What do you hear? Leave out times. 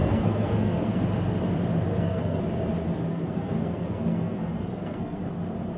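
Mercedes-Benz Citaro C2 Hybrid city bus idling while stationary: a steady low engine hum that slowly gets quieter.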